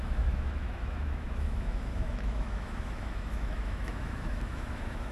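Steady low rumble of street traffic, with wind on the microphone.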